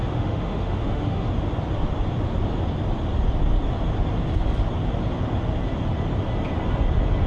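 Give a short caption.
Airliner jet engines at takeoff power, a steady loud rumble of noise.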